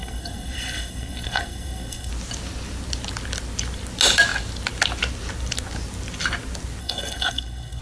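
A metal tablespoon stirring liquid starch into sticky glue slime in a bowl: soft squelches and scattered small clicks, with one sharp knock about four seconds in.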